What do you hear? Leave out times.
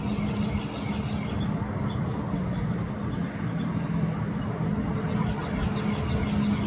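Low, steady mechanical hum.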